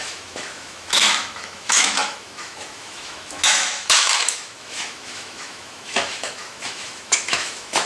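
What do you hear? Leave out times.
Plastic toys clattering on a wooden tabletop as they are handled, pushed along and set down: irregular sharp clicks, knocks and short scrapes.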